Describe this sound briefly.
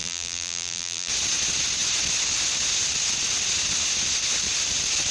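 Loud, steady rushing hiss of wind on the microphone of a camera mounted on a moving motorcycle, with no clear engine note coming through.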